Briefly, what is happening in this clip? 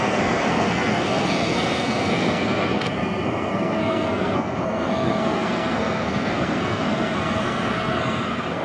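Aircraft engines running steadily: a continuous rushing noise with a steady tone through it.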